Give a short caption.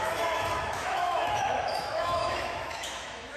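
Basketball dribbled on a hardwood gym floor, with spectators' voices and shouts echoing in a large hall.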